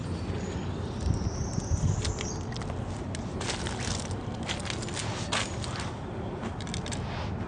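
Scattered rustling and crackling of leaves: footsteps in dry leaf litter and garden plant leaves brushing close to the microphone.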